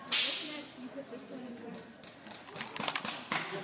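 A small wooden toy truck kit being handled: a loud, sharp scraping burst just after the start that dies away within half a second, then a quick cluster of light knocks about three seconds in.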